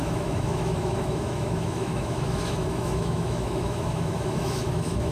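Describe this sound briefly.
Steady low rumble and hum of room background noise, with a few faint soft knocks.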